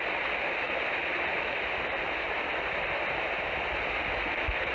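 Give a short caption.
Waterfall water rushing in a steady, even hiss.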